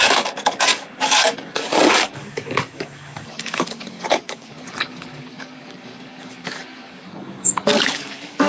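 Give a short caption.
Irregular clicks, clatters and knocks of plastic and metal household appliances being handled, such as a food dehydrator's wire tray being slid in and out.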